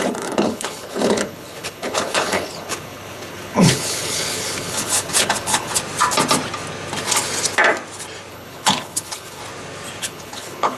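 Hand tool and hands working a ground-wire fastener in an engine bay: scattered metal clicks and knocks with bursts of rubbing and scraping. The loudest knock comes about three and a half seconds in.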